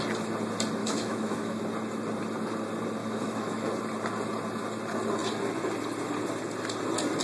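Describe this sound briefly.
Steady low hiss with a few faint, sharp clicks scattered through, as a husky sniffs and licks at leftover honeydew melon scraps on a hardwood floor.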